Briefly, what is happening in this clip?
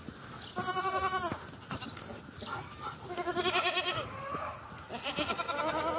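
Goats and kids bleating again and again, calls from several animals following one another, each with a wavering quaver.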